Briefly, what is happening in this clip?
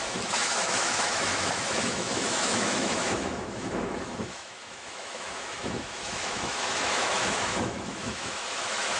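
Small waves washing onto a sandy beach, the wash swelling and easing, with wind buffeting the microphone.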